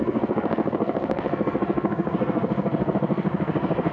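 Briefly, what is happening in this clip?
Helicopter flying overhead, its rotor blades beating in a rapid, even rhythm.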